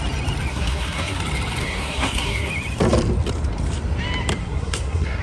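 Outdoor ambience with a steady low rumble and faint high chirps, then, about halfway through, hands rustling and scooping through damp groundbait in a plastic bait bucket, with a few clicks.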